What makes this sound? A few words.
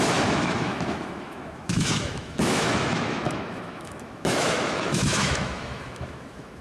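fireworks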